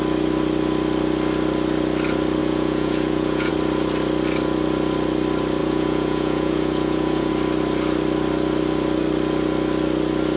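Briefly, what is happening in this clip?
Pressure washer (jet wash) motor running steadily.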